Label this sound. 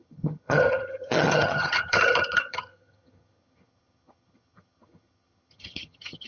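clatter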